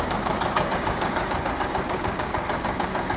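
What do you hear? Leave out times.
John Deere 730 Diesel tractor's two-cylinder diesel engine running with a steady, even pulsing beat as the tractor is driven across grass.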